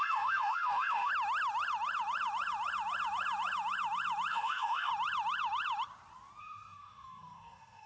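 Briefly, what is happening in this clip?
Police motorcycle sirens on a fast yelp, warbling rapidly up and down.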